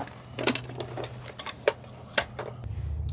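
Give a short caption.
Metal camp kitchen gear being handled: many separate clicks, clinks and taps as items are set down and a folding metal coffee dripper is opened.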